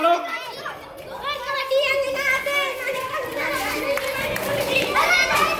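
Children's voices during a kabaddi raid: a girl's long chanting call held on one pitch, the raider's cant, with other children shouting and calling around her.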